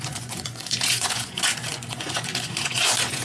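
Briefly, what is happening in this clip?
Foil wrapper of a Panini Select trading-card pack being torn open and crinkled by hand, in irregular short crackles.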